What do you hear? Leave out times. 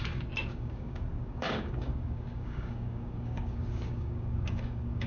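DeWalt cordless impact driver hammering on the alternator pulley nut.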